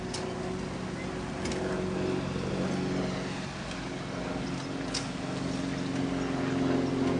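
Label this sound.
boat engine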